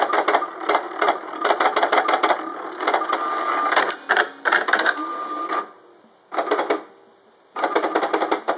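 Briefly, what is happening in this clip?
Hewlett-Packard 7475A pen plotter running its built-in test plot: the stepper motors driving the pen carriage and paper buzz and chatter in quick bursts, with short whines, as the pen draws.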